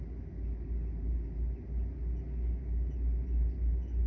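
Steady low rumble of room background noise in a pause between speech, with no other distinct sound.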